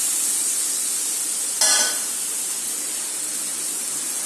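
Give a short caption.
Water sizzling in a hot steel wok of pumpkin-vine shoots just after it was poured in, a steady hiss that slowly dies down.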